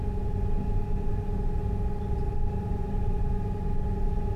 Test of sirens and karma, Smíchov
Favourite sound of test of siren, crackling of gas stove called karma and fidley in still very cold noon in February.